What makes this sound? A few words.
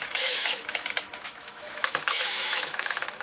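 cordless drill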